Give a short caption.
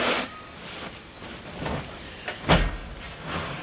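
A few scattered light knocks and clatter.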